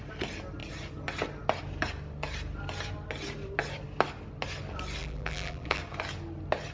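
A metal spoon stirring dry tapioca flour in a plastic bowl, scraping and clicking against the bowl about two or three times a second.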